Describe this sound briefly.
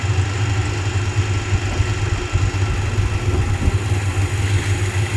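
A DC motor driving a separately excited DC generator, running steadily at about 1500 rpm with a strong, low hum.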